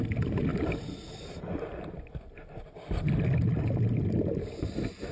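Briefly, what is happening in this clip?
Scuba diver's regulator breathing underwater.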